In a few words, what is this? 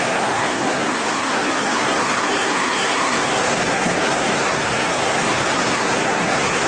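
ocean waves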